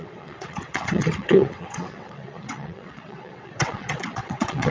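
Computer keyboard typing in two runs of quick keystrokes, with a pause of about a second between them.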